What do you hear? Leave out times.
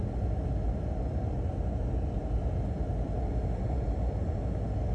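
Airbus A321 cabin noise on final approach: a steady low rumble of engines and airflow, heard from inside the cabin with flaps extended.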